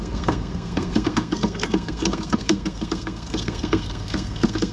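Water splashing and sloshing in a plastic hydroponic bucket as the nutrient solution is stirred with a rod, in quick irregular splashes, while water runs in slowly from a gravity-fed line.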